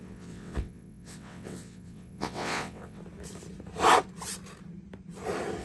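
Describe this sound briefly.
Handling noise from a 3D-printed plastic battery box being gripped, lifted and turned on a cutting mat.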